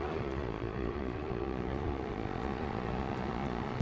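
Steady low background rumble of vehicle engines with a faint constant hum, unchanging throughout.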